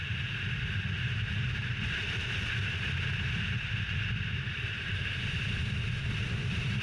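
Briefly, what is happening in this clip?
Motorcycle on the move at road speed, heard from a helmet-mounted camera.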